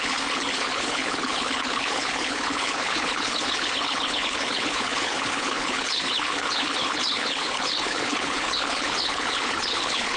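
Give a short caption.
Small fountain trickling steadily. Over it, high bird twitters.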